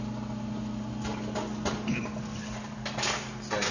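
Microwave oven running with a steady low hum while a bag of microwave popcorn heats inside, with a few scattered pops of kernels bursting.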